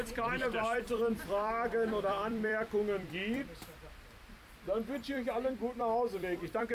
Martin-Luther-Platz, Hamm, Germany - Rundgang durchs Lutherviertel (7)
Letzte Station des Rundgangs. Ende der Vereins"Sitzung".
last take of the guided tour. end of the meeting.
more infos:
recordings are archived at:
18 August